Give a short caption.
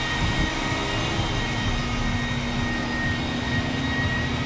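Handheld electric rotary polisher with a foam pad running steadily against a car windshield, a constant high whine over a rushing motor hum, as scratches are ground out of the glass.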